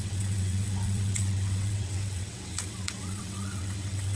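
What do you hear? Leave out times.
Australian king parrots cracking seed and pecking at a wooden railing: about ten sharp, irregular clicks over a steady low hum.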